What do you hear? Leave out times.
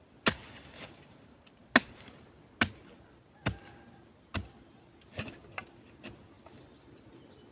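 A hoe's metal blade chopping into hard, dry earth.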